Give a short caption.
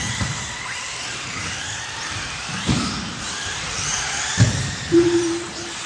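Electric RC race cars running on an indoor carpet track: high motor whine rising and falling as they speed up and brake, with knocks from cars landing and striking the track, about four in all.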